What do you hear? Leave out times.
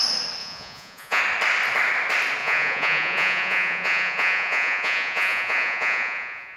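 Table tennis ball clicking sharply on the table and bats in a run of evenly spaced ticks.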